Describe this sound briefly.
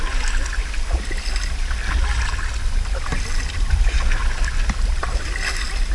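Kayak paddle strokes dipping and splashing in the water beside the hull, with wind rumbling on the microphone.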